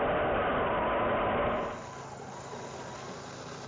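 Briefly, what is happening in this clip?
Radio-controlled 1:14 scale Tatra 130 model truck driving over sand, its motor and gears whining with a pitch that rises and falls with the throttle.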